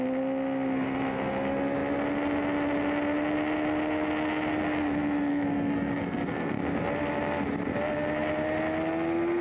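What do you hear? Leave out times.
Suzuki GSX-R750's inline-four engine pulling hard on track, its pitch climbing and falling through the corners.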